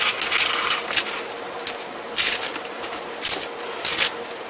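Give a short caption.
Irregular rustling and crinkling of paper, with clicks of bamboo skewers, as gloved hands thread skewers through a chicken quarter.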